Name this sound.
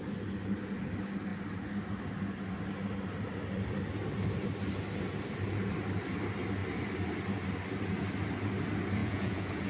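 machine hum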